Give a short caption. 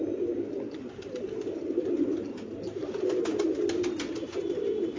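Banarasi domestic pigeons cooing continuously, several birds' low coos overlapping.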